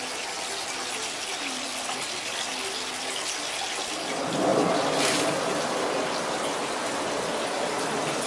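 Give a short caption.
Outdoor background noise.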